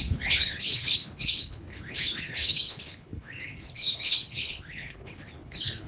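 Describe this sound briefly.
A flock of Fischer's lovebirds chattering, with rapid high-pitched shrieks and chirps following one another almost without pause.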